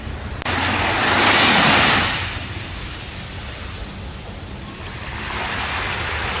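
Small waves washing onto a sandy beach: one loud surge that peaks about one and a half seconds in and falls away, then a softer wash building near the end. A sharp click comes just before the first surge.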